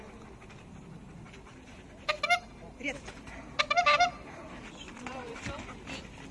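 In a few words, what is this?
dog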